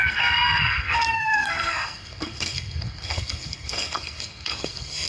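A rooster crows once, a pitched call of nearly two seconds that falls away at the end. A few light ticks follow, and one sharp knock about four and a half seconds in.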